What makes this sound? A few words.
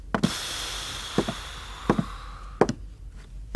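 knocking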